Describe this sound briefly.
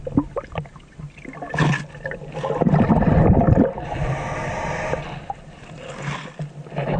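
Muffled underwater sound of a submerged camera moving through lake water.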